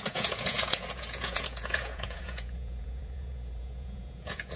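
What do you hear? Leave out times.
Plastic bag of shredded cheese crinkling as a hand reaches in and sprinkles the cheese. It comes in two spells of dense crackling.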